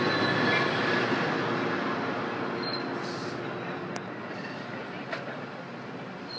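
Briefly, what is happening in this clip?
Metra diesel commuter train with bilevel stainless-steel cars rolling past close by, the rumble fading as it slows.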